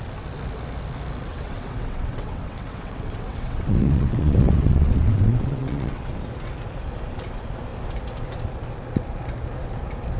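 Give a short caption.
Riding noise from a moving e-bike on a paved road.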